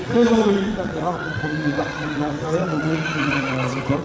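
Horse whinnying, with long, trembling high calls.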